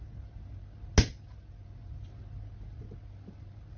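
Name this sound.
hand tools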